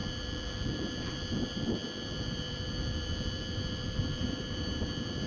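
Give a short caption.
X 76500 diesel AGC railcar rolling slowly into the station: a low, steady rumble of engine and wheels. Under it runs a steady electrical hum made of several fixed tones.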